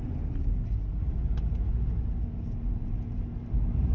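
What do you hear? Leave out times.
Car cabin noise while driving.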